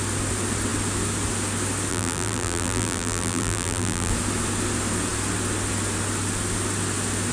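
A steady low electrical-sounding hum with a faint even hiss underneath, unchanging throughout; no distinct strokes stand out.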